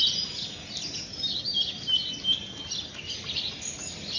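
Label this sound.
birds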